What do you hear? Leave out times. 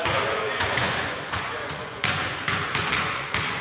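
Basketball being dribbled and bouncing on a hardwood gym floor during play.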